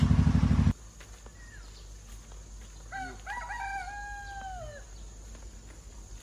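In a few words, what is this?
rooster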